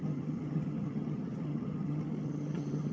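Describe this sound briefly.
Steady rumble of an Airbus A320-family airliner's jet engines and rushing air, heard inside the cabin on final approach.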